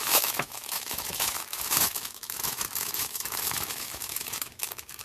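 Clear cellophane bag crinkling and crackling as it is handled and opened, a dense run of crackles that dies away near the end.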